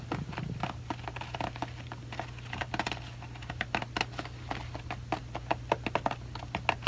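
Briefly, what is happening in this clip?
Long fingernails scratching and tapping on a perforated Michael Kors bag, making dense runs of small sharp clicks.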